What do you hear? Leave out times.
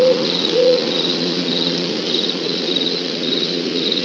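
Crickets chirping in a steady pulsing trill over a low, even background rumble.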